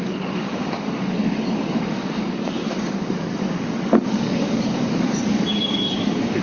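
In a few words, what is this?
traffic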